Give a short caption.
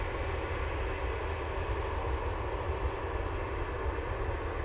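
Jet airliner engines running at a steady, low power as the aircraft taxis.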